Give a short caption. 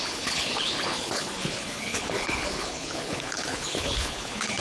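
Irregular sharp taps and clicks in an outdoor setting.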